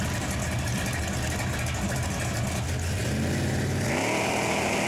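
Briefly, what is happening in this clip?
Drag-race engines at the strip.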